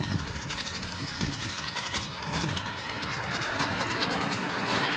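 Street traffic: a motor vehicle's engine and tyre noise, swelling in the second half as it passes.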